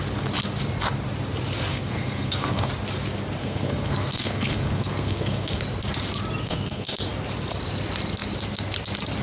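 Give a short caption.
Sparse, irregular small clicks and taps of a steel ratchet screwdriver's parts being handled.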